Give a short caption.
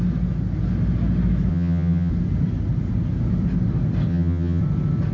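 Steady low rumble of a moving road vehicle's engine and tyres on the road, heard from inside the vehicle.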